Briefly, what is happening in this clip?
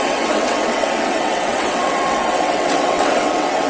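iLife V3s robot vacuum running across a tile floor: its suction fan gives a loud, steady whirring rush with a thin constant whine through it, and a few faint ticks come now and then.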